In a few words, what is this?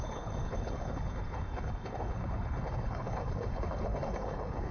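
bicycle horn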